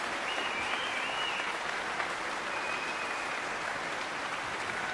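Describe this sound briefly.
Concert audience applauding, a steady, even clapping that holds at one level throughout.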